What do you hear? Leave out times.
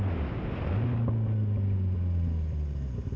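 Motorcycle engine running at cruising speed under heavy wind and tyre hiss.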